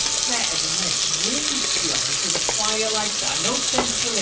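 Steaks sizzling steadily in a frying pan as a plate of mushrooms is tipped in, with a few sharp clicks near the end as tongs knock against the pan.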